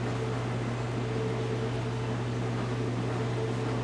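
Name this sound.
blower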